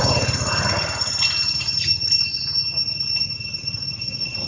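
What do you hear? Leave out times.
Insects singing in a steady, high-pitched drone, with stretches of soft, indistinct background noise rising and falling beneath it.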